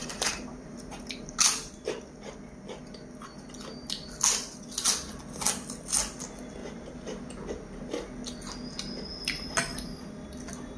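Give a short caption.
Close-miked eating.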